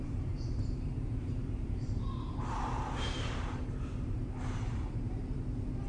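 A man breathing out hard twice, once long and once short, through the mouth while holding a flexed bodybuilding pose. A steady low room hum runs under it.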